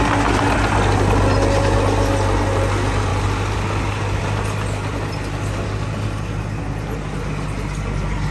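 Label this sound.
bulldozer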